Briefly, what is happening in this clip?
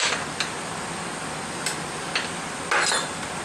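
A screwdriver and loosened outboard motor housing parts clicking and knocking as the housing is pried apart. About six scattered light clicks.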